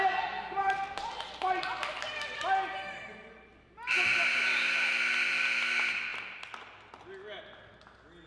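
Spectators shouting during a wrestling bout. About four seconds in, a gym scoreboard buzzer sounds steadily for about two seconds and cuts off, marking the end of a wrestling period. Quieter voices follow.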